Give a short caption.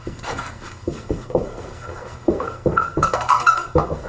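Marker pen writing on a whiteboard: an irregular run of short scratchy strokes and taps.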